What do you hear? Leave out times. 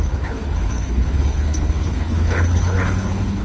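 Road traffic passing through a city intersection.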